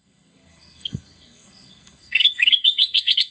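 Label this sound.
bulbul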